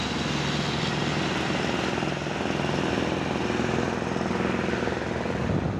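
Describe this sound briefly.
Chicago Pneumatic portable air compressor running steadily with a low engine drone.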